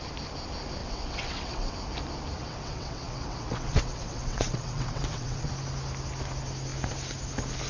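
Insects chirring steadily in a high, thin drone, with a few sharp clicks of footsteps on stony ground.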